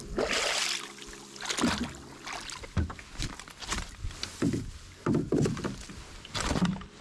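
A small rowing boat being moved through shallow water by oar: a string of splashing strokes and knocks of the oar against the boat, about one a second.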